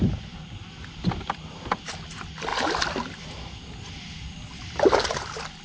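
A hooked walleye being netted into a boat: water splashing and knocks against the boat come in a few separate sudden bursts, the loudest at the start.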